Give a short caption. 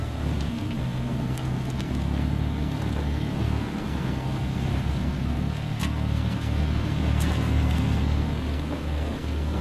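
Boat engine running steadily at low speed, a low hum, with a few short knocks and clicks from tackle being handled on deck.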